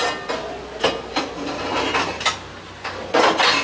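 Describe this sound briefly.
Rusty scrap metal (old saw blades and steel rods) clanking and scraping as pieces are shifted and pulled from a pile by hand.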